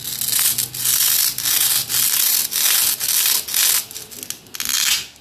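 Velcro joint of a plastic toy carrot rasping in a run of strokes, about two a second, then a louder short rip as the pieces pull apart a little after four and a half seconds in.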